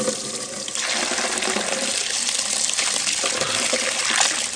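A stream of water pouring onto a toy truck and splashing into a muddy puddle as the truck is pushed through it: a steady rush of water that grows a little louder about a second in.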